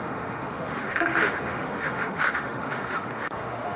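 Beaver-tail roof tile being slid into place over the neighbouring tiles and a steel bracket: scraping with two sharp clicks, about a second in and about halfway through, over a steady hiss.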